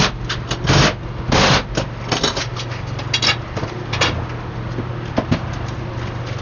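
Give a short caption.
Work noise from assembling a steel garage door: a run of sharp, irregular knocks and clanks as the door sections and hinges are handled and fastened.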